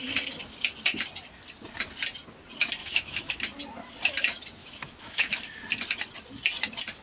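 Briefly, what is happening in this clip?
Several pairs of hand shears snipping sheep's wool: rapid, irregular metallic clicks of the blades closing, overlapping one another.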